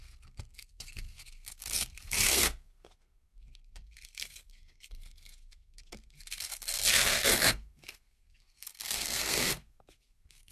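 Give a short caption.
Hook-and-loop (Velcro) circles being peeled off a Velcro-covered board one at a time.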